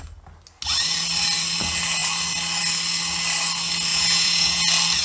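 Full-metal TECHING V8 engine model set down on the table with a thud, then its small electric motor drives the crankshaft, pistons and belts in a steady high-pitched mechanical whir. The whir starts about a second in and cuts off near the end.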